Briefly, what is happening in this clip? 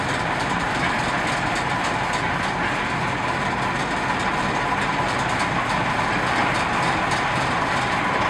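Train on the move at slow speed, rolling stock running on the rails with a diesel locomotive engine running steadily.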